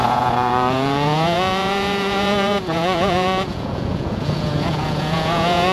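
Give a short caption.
Stock Honda 125cc two-stroke shifter kart engine, heard from onboard, revving up through the gears and dropping sharply in pitch several times on braking and downshifts.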